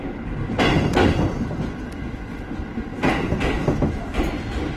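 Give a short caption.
Wheels of a JR 205-series electric train clattering over points and rail joints, heard from inside the driver's cab as the train slows into a terminus platform; the knocks grow sparser and quieter as it nears a stop.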